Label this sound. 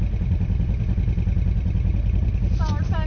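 UTV engine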